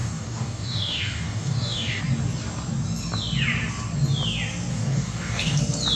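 A bird calling over and over: five high calls, each falling in pitch, spaced roughly a second apart, over a low pulsing hum.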